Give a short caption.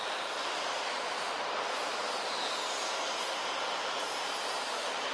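Powder coating line machinery running, a loud, steady rushing hiss, with a few faint high squeaks.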